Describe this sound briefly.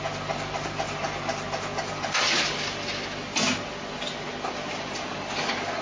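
Jukebox record-changing mechanism running.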